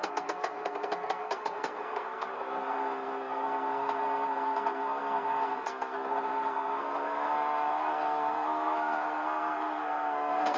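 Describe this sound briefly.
Dirt bike engine running while ridden.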